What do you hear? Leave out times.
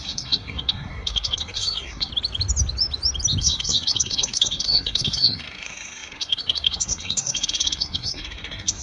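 Goldfinch hybrid singing: long, fast twittering phrases of trills and buzzy notes.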